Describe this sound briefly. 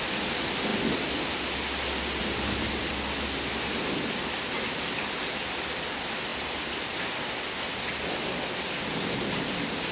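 Steady, even rain falling during a thunderstorm.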